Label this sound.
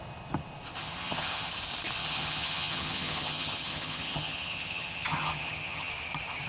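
firework fountain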